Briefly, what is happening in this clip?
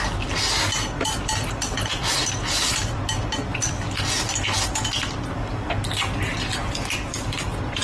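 Wooden chopsticks tapping and scraping against a ceramic bowl as the last food is picked out, many short irregular clicks, with chewing between.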